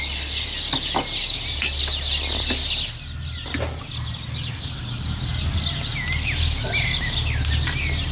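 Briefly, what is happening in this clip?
Outdoor village ambience of birds chirping and calling, with a few light clicks and knocks.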